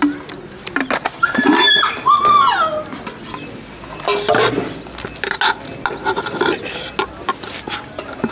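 A long metal spoon clinking and scraping against a metal pot while cooked rice is served: a string of sharp clicks and taps. A brief high vocal sound comes about one and a half seconds in.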